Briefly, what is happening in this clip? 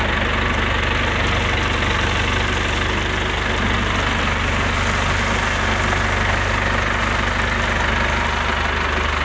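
Ford 5030 tractor's diesel engine running steadily as the tractor rolls over dried bean plants, threshing the beans out of the pods under its tyres.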